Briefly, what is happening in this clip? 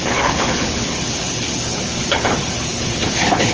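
Hot pans sizzling steadily on a gas range, seafood warming in sauce and Swiss chard wilting over high heat. A few sharp metal clicks of tongs and pans sound over it.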